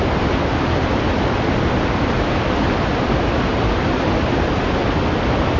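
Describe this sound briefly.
A tall waterfall with a drop of about ninety feet pouring steadily: an even rushing wash of falling water with no breaks or changes.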